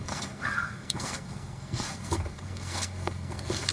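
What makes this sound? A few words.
primer bulb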